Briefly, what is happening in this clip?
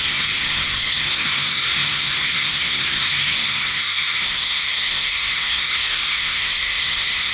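Steady hiss, with no clear single source.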